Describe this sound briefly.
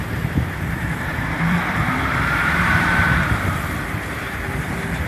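Diesel engine of an EMD GR-12W diesel-electric locomotive running as the locomotive moves slowly, giving a steady low engine note.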